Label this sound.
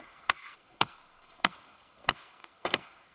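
axe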